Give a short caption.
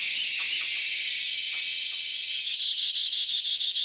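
Loud, steady high-pitched buzzing chorus of forest insects, typical of tropical cicadas.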